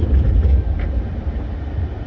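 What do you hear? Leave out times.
City street ambience with electric trams on street track.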